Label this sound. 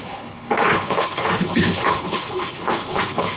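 spatula stirring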